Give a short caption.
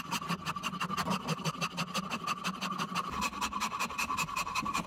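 Steel hand file rasping back and forth across a block of ebony wood held in a vise, in a steady run of repeated scraping strokes, shaping the blank of a hammer handle.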